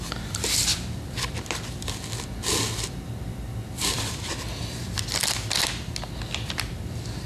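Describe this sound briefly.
Soft rustles and a few light knocks of hands working clay coils and shifting a board on a table, over a steady low hum.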